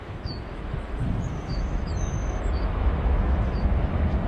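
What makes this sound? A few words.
jet engine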